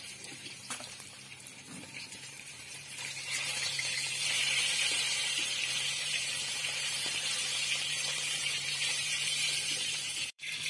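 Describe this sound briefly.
Fish steaks sizzling as they shallow-fry in oil in a black iron kadai, with a few brief taps and scrapes of a steel spatula against the pan.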